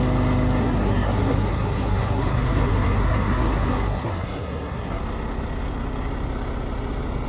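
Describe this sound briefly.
Heavy delivery lorry's diesel engine running steadily while its truck-mounted hydraulic crane unloads pallets, with a low rumble and a steady hum.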